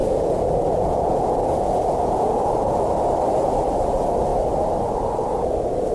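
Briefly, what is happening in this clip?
Steady rushing noise, a narrow hiss-like band with nothing high in it, swelling and easing slowly.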